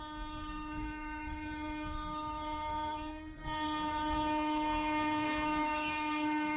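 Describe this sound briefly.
Indian Railways electric locomotive sounding one long horn as the express approaches at full speed.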